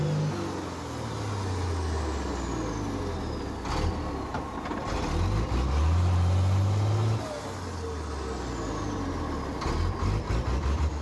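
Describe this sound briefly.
Truck engine revving hard under load in mud.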